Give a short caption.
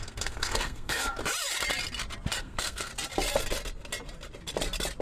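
Aluminium camp-stove parts being handled and fitted together, a gas burner and its hose going into the windshield and pot stand: many light metal clinks, knocks and scrapes, with a fabric stuff sack rustling.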